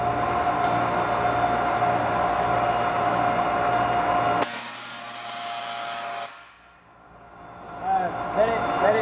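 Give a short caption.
Large Tesla coil firing its arcs onto a handheld external drive.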